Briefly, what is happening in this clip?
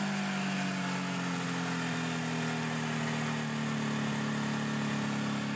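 Ockelbo snowmobile's two-stroke engine running at a fast idle on its first run after five years in storage.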